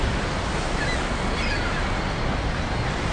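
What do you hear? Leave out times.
Outdoor ambience: steady wind noise on the microphone, heaviest in the lows, with a few faint high chirps.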